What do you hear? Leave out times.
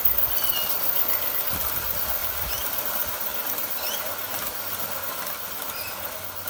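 Aster gauge 1 live-steam model of a Union Pacific FEF 4-8-4 running notched up (short cut-off, at speed) with a freight train, steam hissing as it approaches and passes, with the freight cars' wheels rolling on the track behind.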